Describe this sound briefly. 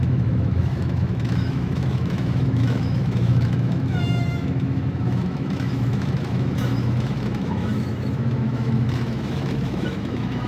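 MARC commuter train's diesel locomotive running with a deep steady hum.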